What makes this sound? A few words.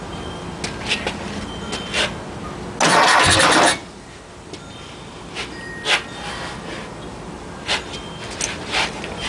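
car engine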